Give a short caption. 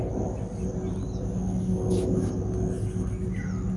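A steady low drone holds throughout, with faint bird chirps and a few sharp clicks over it.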